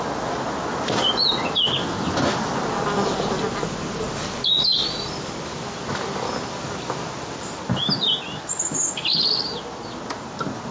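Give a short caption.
An insect buzzing close by while small birds chirp in short calls. There are a few sharp knocks of a pickaxe striking the ground.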